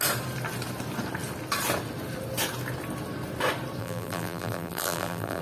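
A metal spoon stirring a wet banana-blossom and okra stew in a metal pan, clinking against the pan about five times, over the steady simmer of the cooking liquid.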